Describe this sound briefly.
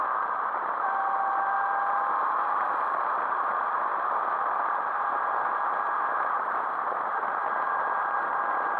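Motorcycle riding at a steady cruising speed, heard from a camera mounted on the bike: an even drone of engine and wind noise with a few faint held tones, unchanging throughout.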